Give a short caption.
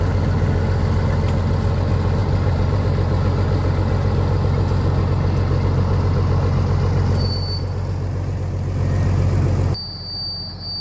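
Vehicle engine running steadily, its loudness dipping and rising a few times, with short high-pitched squeals now and then.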